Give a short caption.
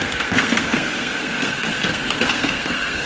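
Model train running on an exhibition layout: a steady high whine with fast, even ticking over a low rumble.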